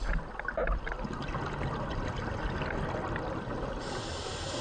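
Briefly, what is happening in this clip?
Underwater audio of scuba diving.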